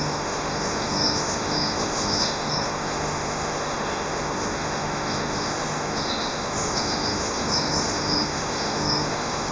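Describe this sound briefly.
Small songbirds chirping and twittering, many short high calls overlapping, over a steady background hiss.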